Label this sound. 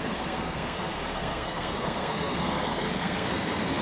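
sea waves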